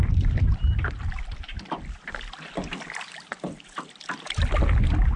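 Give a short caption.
Water lapping and slapping against a canoe's hull in irregular little splashes.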